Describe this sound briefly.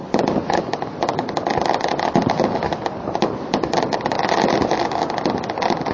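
Fireworks display: aerial shells bursting in a run of sharp bangs.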